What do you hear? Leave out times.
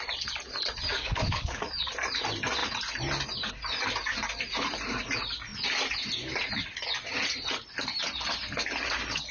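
Several young pigs eating wet feed from a concrete trough: steady chomping and slurping, with many short high chirps throughout.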